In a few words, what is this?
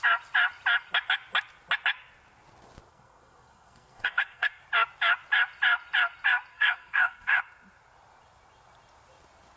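turkey call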